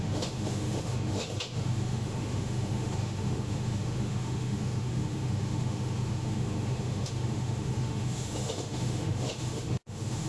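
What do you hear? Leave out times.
Gas wok burner running with a steady low roar while a metal ladle scrapes and clatters against the iron wok as rice noodles are stir-fried, hissing in the hot pan.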